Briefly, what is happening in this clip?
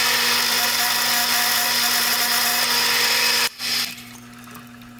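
Electric drilling machine's motor running, its twist drill cutting into an aluminium block. There are two long loud stretches of cutting, with a quieter spell between them where only the motor hum and a few clicks are heard.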